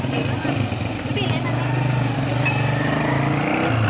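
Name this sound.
motorcycle engine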